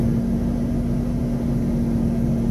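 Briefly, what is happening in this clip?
Steady low hum of a running car heard inside its cabin: one constant droning pitch over a low rumble.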